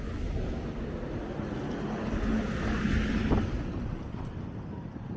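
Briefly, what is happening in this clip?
City street traffic.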